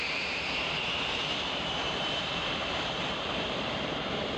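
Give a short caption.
The four TF33 turbofan engines of a Boeing E-3A Sentry spooling up to takeoff power.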